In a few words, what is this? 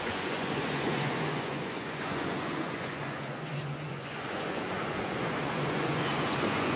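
ocean waves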